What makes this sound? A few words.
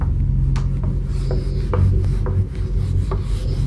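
whiteboard eraser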